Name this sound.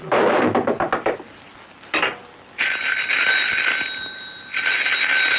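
telephone bell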